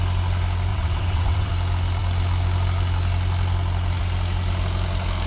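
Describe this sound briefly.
Engine of a gas-fuelled generator set running steadily on producer gas from a bagasse gasifier: a constant low hum. The set is generating about 400 volts into a steaming water-tank load.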